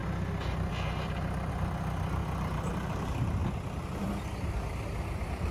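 A small motor running steadily, a low hum with a hiss over it, as mud is washed off a toy bulldozer.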